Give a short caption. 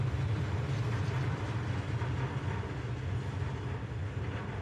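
Freight train of flat wagons loaded with steel coils rolling past, the wheels and wagons making a steady low rumble.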